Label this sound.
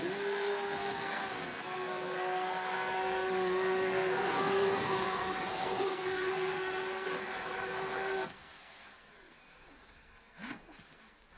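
RC jet boat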